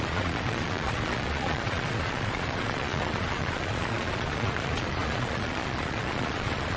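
Steady rain falling, an even hiss dotted with many small drop ticks.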